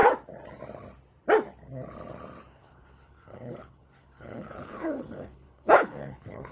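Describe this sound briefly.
Pug barking four loud, sharp times, with growling and grumbling between the barks.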